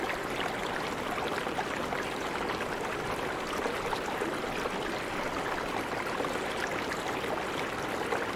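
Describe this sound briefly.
River water flowing steadily, an even, continuous rushing noise.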